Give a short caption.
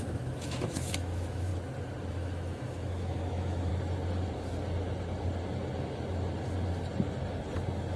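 Car interior noise while driving on a snowy road: a steady low engine and road drone, with a few short clicks now and then.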